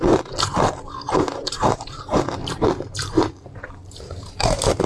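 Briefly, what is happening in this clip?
Close-up crunching and chewing of a powder-coated block of ice, bitten off and crunched over and over.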